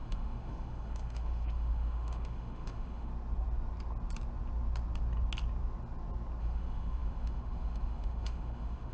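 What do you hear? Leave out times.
Metal-handled balisong being flipped, its handles and blade clicking and clacking against each other in irregular single clicks and quick runs, over a steady low rumble.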